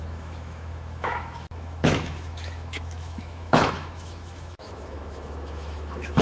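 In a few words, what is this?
hands patting dough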